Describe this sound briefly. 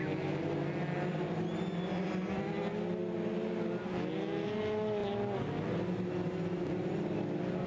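Several racing stock car engines running hard together, their pitch rising and falling as the cars accelerate down the straights and ease off for the bends.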